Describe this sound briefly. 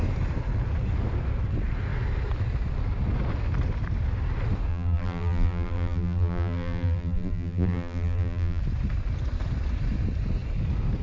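Steady wind buffeting on the microphone of a camera riding down a mountain-bike flow trail, a heavy low rumble with a rushing hiss over it.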